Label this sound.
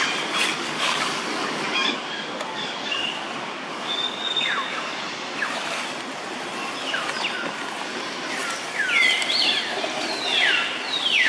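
animal calls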